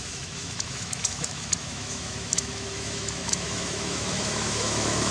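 A steady low engine hum that gradually grows louder, with a few faint clicks in the middle.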